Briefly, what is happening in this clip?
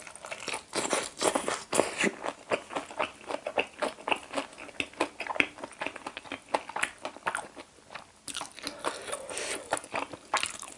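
Biting and chewing of a crispy fried chicken drumstick dipped in creamy sauce: the battered coating crunches and crackles over and over.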